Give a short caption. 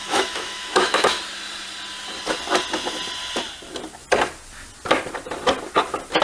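Hands handling the plastic body of an RC truggy: irregular knocks, clicks and rubbing.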